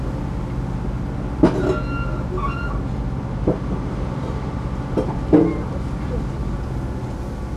Berlin: Vermessungspunkt Maybachufer / Bürknerstraße - Klangvermessung Kreuzkölln ::: 20.09.2013 ::: 13:22